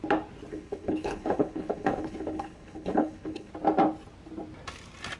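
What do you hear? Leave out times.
Small kitchen handling sounds.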